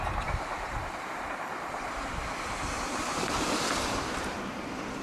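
Intermodal freight train cars rolling along the rails as the rear of the train moves away: a steady noise of wheels on track with a couple of faint clicks, mixed with wind on the microphone.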